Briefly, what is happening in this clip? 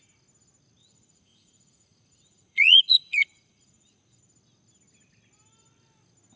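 Male orange-headed thrush singing.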